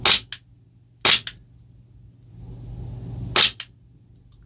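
Glock 18 gas-blowback airsoft pistol with an aluminum slide kit firing three single shots on semi-auto, each a sharp crack with a fainter click just after. The first two come about a second apart, and the third follows after a longer pause.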